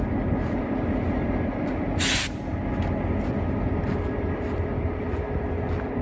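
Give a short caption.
Diesel engine of a Herzog tie-train locomotive idling steadily while the train stands waiting.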